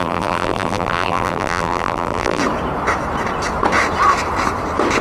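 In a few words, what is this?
tennis ball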